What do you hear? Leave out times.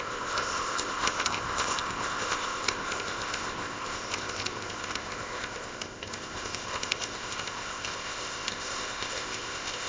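On-board sound of a Honda CB150 Invicta motorcycle underway: a steady rushing noise over the faint note of its single-cylinder engine, with many sharp crackles and taps throughout.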